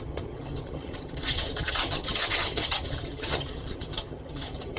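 Foil trading-card pack wrapper being torn open and crumpled by hand: a run of crinkling crackles in the middle, with a few light clicks before and after.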